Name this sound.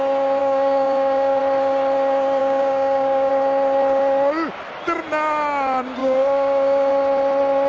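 commentator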